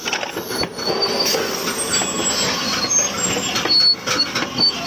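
Steel pipe being cold-drawn through a die: steady mechanical noise with many sharp clicks and short, high metal-on-metal squeaks.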